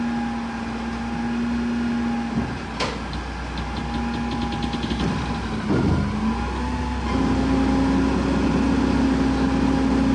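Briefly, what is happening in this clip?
Peterbilt 320 garbage truck's compressed-natural-gas engine running with a steady whine while the Heil front loader's forks work a dumpster.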